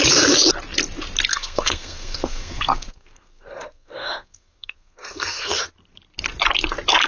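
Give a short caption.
Close-up eating sounds of a person eating noodles: slurping and chewing with wet clicks and crunches.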